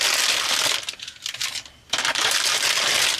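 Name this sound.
plastic packaging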